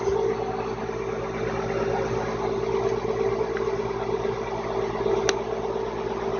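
A steady machine hum with a held low tone. There is a brief rustle near the start and a single sharp click about five seconds in.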